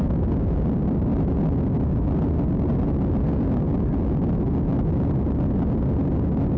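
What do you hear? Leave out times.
Airbus A320 cabin noise while climbing after takeoff: the engines at high thrust and rushing airflow, heard from inside the cabin as a loud, steady, low-pitched noise that does not change.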